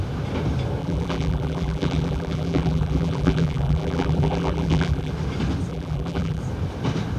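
Diesel multiple unit running at speed, heard from the driver's cab: a steady rumble of engine and wheels, with the clickety-clack of the wheels over rail joints clicking every second or so.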